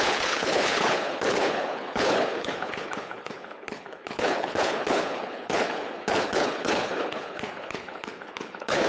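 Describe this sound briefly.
Jonathans Fireworks 'Showtime' compound firework cake firing continuously.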